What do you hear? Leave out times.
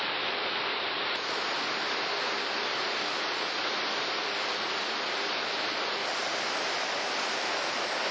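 Sea water rushing and churning past a moving cruise ship's hull and in its wake: a steady, unbroken rush of white water.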